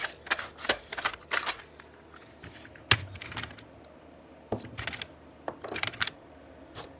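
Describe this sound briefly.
Small hard parts (knobs, rubber feet, little bearings) clicking and clattering in a plastic parts drawer as a hand rummages through them, in uneven runs of clicks with a few heavier knocks.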